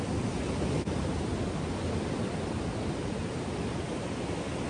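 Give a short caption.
Rough sea surf breaking on the shore: a steady wash of noise.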